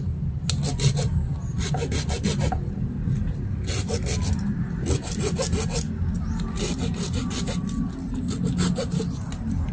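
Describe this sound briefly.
Hand saw cutting through a thin green bamboo pole, in a steady run of back-and-forth strokes of the blade.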